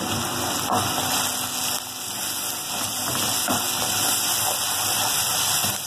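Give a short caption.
Chilli and turmeric paste sizzling gently as it fries in hot oil in a clay pot. It is broken by scattered knocks and scrapes of a spoon and wooden spatula against the pot as the paste is stirred in.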